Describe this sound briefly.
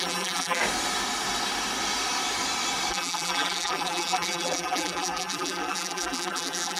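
Southern Railway U class 2-6-0 steam locomotive 31806 arriving slowly with its coaches: a steady hiss of steam over the rolling train.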